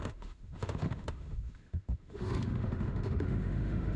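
A few knocks and clattering, then a small boat's outboard motor comes in about halfway through and runs steadily.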